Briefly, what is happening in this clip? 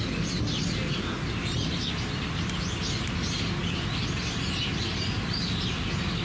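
Small birds chirping repeatedly over a steady low background rumble of outdoor ambience.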